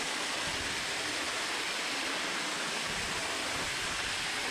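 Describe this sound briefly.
Waterfall pouring down the canyon rock face within arm's reach: a loud, steady rush of falling water.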